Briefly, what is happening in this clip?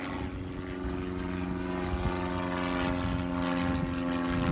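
A single-engine light propeller airplane flies over.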